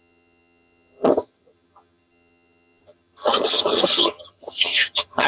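A man drinking coffee from a glass mug: a single sharp click about a second in, then short breathy, throaty noises through the second half as he swallows and breathes out after the sip.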